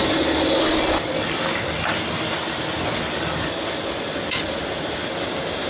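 Firewood being handled: a few sharp wooden knocks, one at the very start, one about two seconds in and one about four and a half seconds in, over a steady hiss.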